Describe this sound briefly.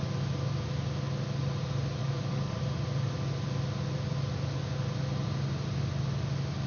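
Steady low mechanical hum of machinery.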